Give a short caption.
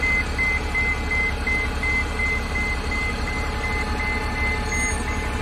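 A city transit bus backing up slowly: its reverse alarm sounds a steady, evenly repeating high-pitched beep over the low, steady running of the bus engine.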